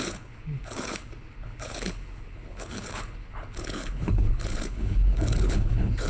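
A wine taster slurping a mouthful of red wine, drawing air through it in a run of short hissing sucks, about one a second, to aerate it on the palate. A low rumble joins in from about halfway through.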